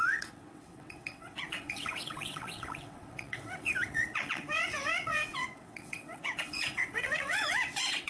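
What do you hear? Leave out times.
Indian ringneck parakeet calling in bursts of chattering squawks and chirps.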